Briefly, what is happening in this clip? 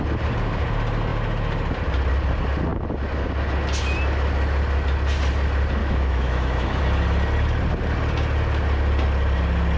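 Caterpillar C15 diesel of a Peterbilt 379 semi running at a steady low idle while the rig backs up slowly, with a few brief sharp clicks along the way.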